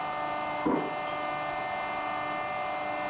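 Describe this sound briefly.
Plaster panel making machine running with a steady mechanical whine of several constant tones.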